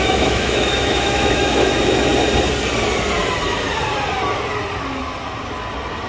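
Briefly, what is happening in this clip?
Harrison Alpha 400 lathe's spindle drive running the chuck at speed, a steady mechanical whine.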